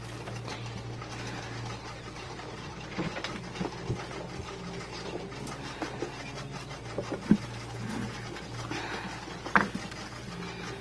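Young dumbo rat moving about on wood-shavings bedding: faint rustling and scratching with a few short sharp clicks scattered through, the clearest about seven and nine and a half seconds in, over a low steady hum.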